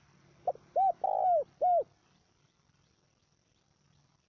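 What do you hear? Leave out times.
Spotted dove cooing.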